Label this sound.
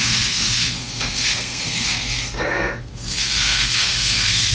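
air hose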